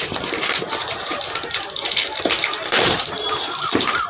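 Plastic packaging of a car phone holder being handled and pulled at to open it: scattered crinkles and clicks, with one sharp loud crackle about three seconds in.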